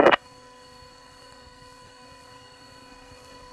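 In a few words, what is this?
radio hum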